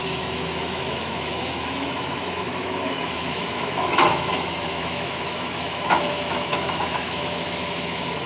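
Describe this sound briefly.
Excavator's diesel engine and hydraulics running steadily, heard from inside the cab.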